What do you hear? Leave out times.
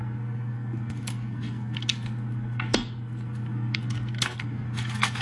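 Ice cubes being knocked out of a plastic ice cube tray and clinking into a tall cup: scattered sharp clicks and knocks.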